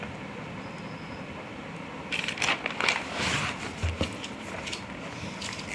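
Notebook paper pages being turned over by hand: a couple of seconds of quiet, then about two seconds of paper rustling with a soft thump as the pages settle, and a short click at the very end.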